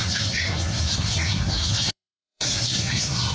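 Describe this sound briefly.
Eurasian tree sparrows chirping together in a dense, continuous chatter of short high notes, typical of a flock gathering to roost.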